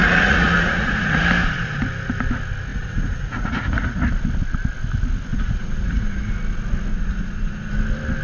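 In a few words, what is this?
ATV engine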